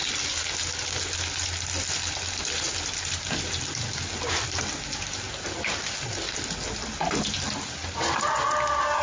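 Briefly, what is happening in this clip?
Batter of egg, cornstarch and chopped mulberry leaves deep-frying in a wok of oil, the sizzle dying down gradually, with clicks and scrapes of a metal slotted spoon against the wok.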